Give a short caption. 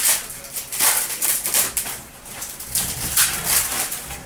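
Hockey card packs and cards handled by hand: short, irregular crinkles, rustles and clicks of pack wrappers and card stock as packs are opened and cards are flicked through.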